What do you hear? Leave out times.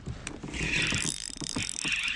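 Spinning fishing reel working as a fish is brought in.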